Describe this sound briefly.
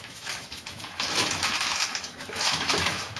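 Basenji puppies playing with a hard plastic wobble egg food toy on a vinyl floor. There are repeated knocks and scrapes as the toy is pushed and tips, the puppies' paws skitter, and the puppies whimper now and then.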